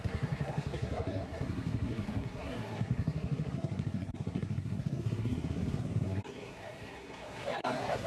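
A small engine running close by, a steady low throb with faint voices over it, cutting off abruptly about six seconds in.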